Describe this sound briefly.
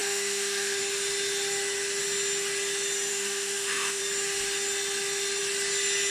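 Gtech cordless handheld vacuum cleaner running with a steady high-pitched motor whine as its nozzle sucks lint and thread ends out of the inside of an overlocker.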